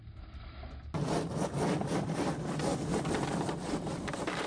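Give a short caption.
Sinclair C5 with an upgraded electric motor driving off over rough ground: a low rumble.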